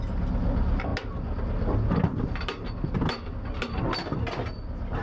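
Irregular metallic clanks and knocks inside a self-propelled howitzer's turret as the crew handles rounds and gear around the breech, over a steady low rumble.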